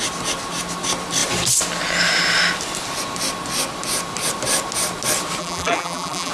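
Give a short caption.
Graphite pencil and hands rubbing and sketching on drawing paper.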